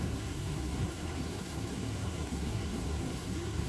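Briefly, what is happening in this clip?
Strips of meat frying in hot oil in a nonstick pan, a steady sizzle, with a steady low hum underneath.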